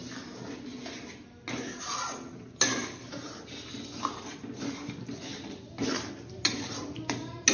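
Spatula stirring and scraping through chicken curry in an aluminium kadai, with a few sharp metal clanks of the pans.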